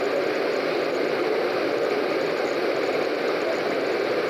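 Steady, even background hiss with no distinct event.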